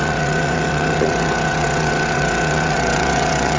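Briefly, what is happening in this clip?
County Line hydraulic log splitter's small engine running steadily.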